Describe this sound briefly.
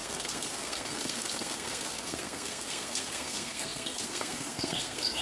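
Steady rain falling on a narrow paved alley and its roofs.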